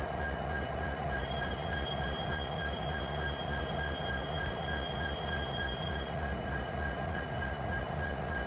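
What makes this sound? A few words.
diesel locomotive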